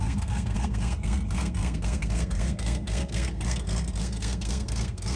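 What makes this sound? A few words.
car exhaust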